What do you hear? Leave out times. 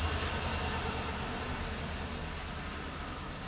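Passenger train passing close by: a steady low rumble of the carriages with a thin high whine over it, slowly fading.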